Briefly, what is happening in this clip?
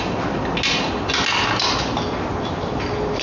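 Sharp metallic clinks of the Toyota Caldina 2.0-litre engine's main bearing caps and bolts being taken off the crankshaft and handled.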